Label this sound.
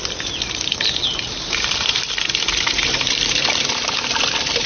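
water tap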